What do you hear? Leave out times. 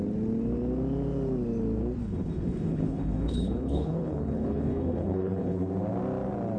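Inline-four sport motorcycle engine revved again and again over a steady idle.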